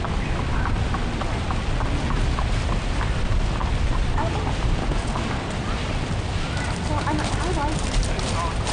Sounds heard at the Horseman's Campground. Recorded using a Zoom H1n recorder. Part of an Indiana Arts in the Parks Soundscape workshop sponsored by the Indiana Arts Commission and the Indiana Department of Natural Resources.
Indiana, United States of America